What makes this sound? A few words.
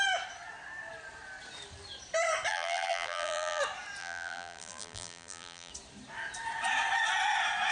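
rooster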